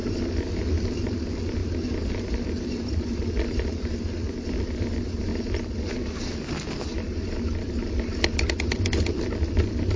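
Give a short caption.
Steady rumble of wind on the microphone and bicycle tyres rolling over a wet, leaf-covered cycle path.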